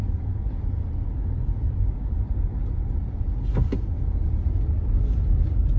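Car running in slow traffic, heard from inside the cabin as a steady low rumble, with one short click about three and a half seconds in.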